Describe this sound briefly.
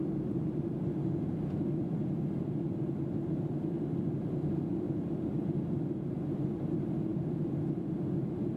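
Boeing 737-800 cabin noise in flight: a steady, low drone of the CFM56-7B turbofan engines and airflow, with an even hum and no change in level.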